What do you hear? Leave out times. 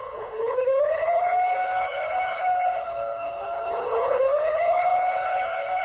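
A loud air-raid-siren-style wail in long pitch glides.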